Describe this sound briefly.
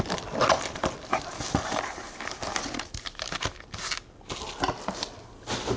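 A cardboard trading-card box being handled and opened and its foil-wrapped packs pulled out and set down, with crinkling, rustling and light taps and clicks.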